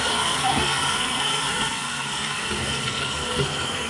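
Water running steadily from a bathroom sink faucet, the stream falling onto a small squirt-ring prank toy held under it to fill it.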